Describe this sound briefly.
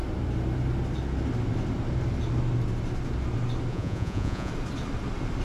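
Interior of a 2021 Nova Bus LFS hybrid city bus in motion: a steady low rumble of the drivetrain and road noise.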